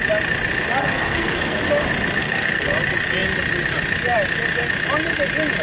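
Steady mechanical hum with a constant high whine from a mobile water filtration unit running, under the murmur of a crowd talking.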